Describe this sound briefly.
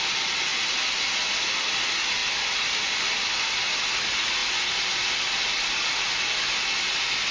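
Band sawmill blade cutting lengthwise through a teak log: a steady, even hiss of sawing.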